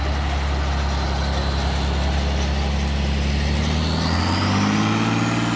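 Competition trial truck's engine running at a steady low idle, then revving up in a rising pitch from about four seconds in and holding at the higher speed.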